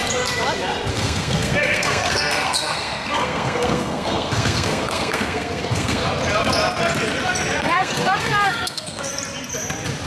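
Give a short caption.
Basketball being dribbled on a hardwood gym floor, with irregular bounces, amid spectators' voices echoing in a large gym.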